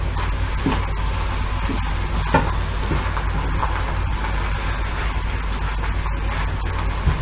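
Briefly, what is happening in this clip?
Fried rice being stirred and turned in a stainless steel frying pan with a wooden spatula: a low steady sizzle with soft scraping and light taps of the spatula on the pan.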